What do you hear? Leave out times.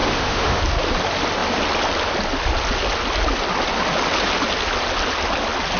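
Fast, high river water rushing and splashing around the wader.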